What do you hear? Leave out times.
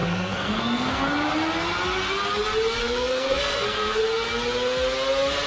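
Kawasaki Ninja ZX-25R's 249 cc inline-four engine revving hard on a dyno run. The pitch climbs steadily.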